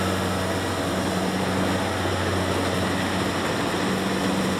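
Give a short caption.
Kubota DC-70 rice combine harvester's diesel engine running under load while it cuts and threshes rice, a loud steady mechanical drone.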